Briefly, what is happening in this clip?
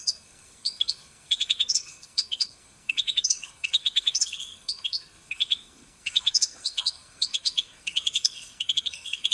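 European goldfinch singing: fast twittering phrases of high chirps and trills, one after another with only short pauses between them.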